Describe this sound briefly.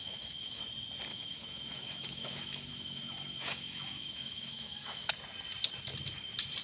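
Night insects chirping in the forest.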